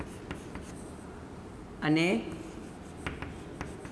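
Chalk writing on a chalkboard: irregular light taps and scratches of the chalk as a word is finished and an arrow drawn.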